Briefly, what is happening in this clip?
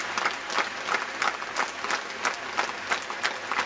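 A large audience applauding.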